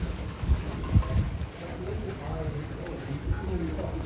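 Light rain falling steadily, with soft footsteps on wet outdoor paving.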